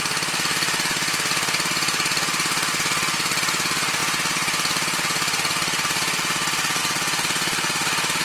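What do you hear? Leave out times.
Weima WM 900 walk-behind tiller's 7 hp engine running steadily under load while its rotary tines work hard, compacted soil.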